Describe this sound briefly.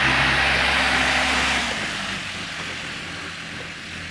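Street traffic on a snowy road.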